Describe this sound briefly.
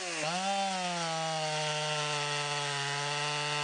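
Poulan Pro 330 two-stroke chainsaw with chisel chain cutting through a large log. The engine runs steadily in the cut.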